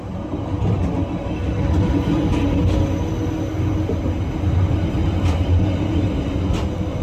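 Haeundae Blueline Park beach train, a small electric rail car, running past at close range. Its low rumble grows from about half a second in, with a few faint clicks from the wheels and rails.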